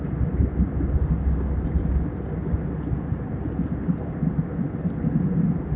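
Steady low rumble of an aircraft cabin in flight: engine and airflow noise heard from inside the plane.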